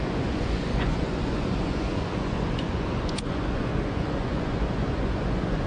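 Steady rushing noise of water filling the whole soundscape, with a few faint clicks around the middle.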